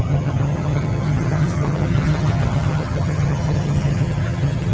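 A motor vehicle's engine running close by, a low hum over road noise that settles into a steady drone about four seconds in.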